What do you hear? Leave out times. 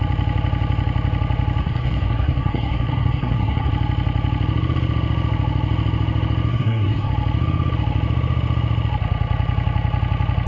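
KTM 950 Adventure's V-twin engine running at low, steady revs as the motorcycle is ridden slowly.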